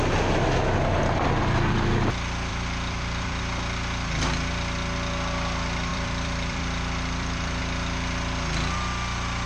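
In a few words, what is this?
utility vehicle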